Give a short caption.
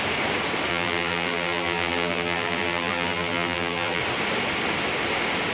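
Steady rushing noise, even and unbroken.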